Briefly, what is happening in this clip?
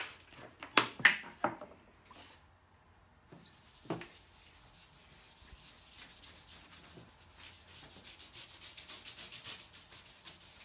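A cloth wiping along the steel blade of a two-man crosscut saw lying on a wooden bench.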